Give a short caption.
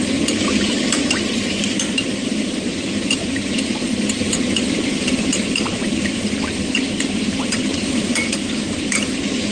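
Metal spoon stirring a thin sweet-and-sour sauce in a glass bowl, with frequent light, irregular clinks of the spoon against the glass over a steady background hum.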